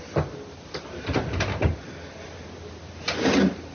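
Someone rummaging in an open drawer of a chest of drawers: a knock about half a second in, a run of clattering handling noise, then a louder drawer noise near the end.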